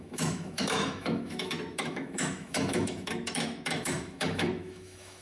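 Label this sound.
spanner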